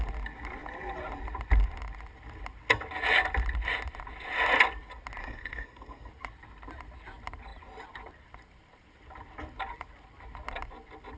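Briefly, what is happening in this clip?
Wind buffeting the microphone over the rush of water along a sailboat's hull, with crew working lines and winches during a manoeuvre.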